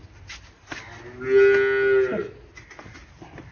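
A Jersey cow mooing once: a single call of about a second, held on a steady pitch and dropping at the end. A few faint clicks come before it.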